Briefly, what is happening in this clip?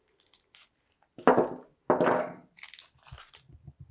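Small clicks and rustles of hands handling a 1/6 scale action figure as a miniature knife is worked out of its leather vest sheath.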